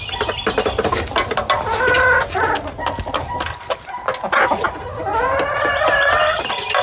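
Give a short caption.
Bengal fowl, grey junglefowl x domestic chicken crosses, clucking.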